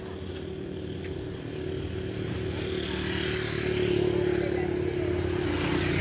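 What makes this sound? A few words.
motorcycle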